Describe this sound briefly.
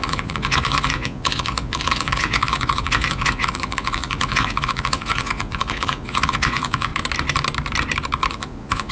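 Fast typing on an Akko Sakura Jelly TKL mechanical keyboard with Gateron Pink switches in a stacked-acrylic case: a dense run of soft, light key clacks with a few brief pauses. There are no deep, thocky notes; the tightly packed acrylic build leaves little room for resonance.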